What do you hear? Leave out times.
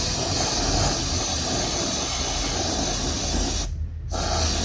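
Airbrush hissing steadily as it sprays paint.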